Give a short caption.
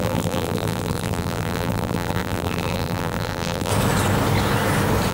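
Steady outdoor background hum with faint, brief high bird chirps now and then.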